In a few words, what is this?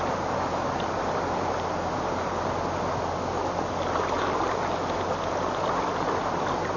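river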